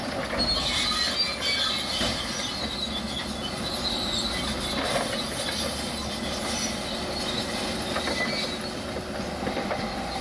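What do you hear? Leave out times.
Shantui crawler bulldozer working, its diesel engine running under a steady clanking of the steel tracks.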